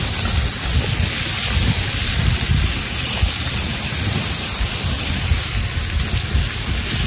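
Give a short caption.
Pork spare ribs and chicken drumsticks sizzling on a gas grill over lit burners: a steady hiss, with low, uneven wind rumble on the microphone.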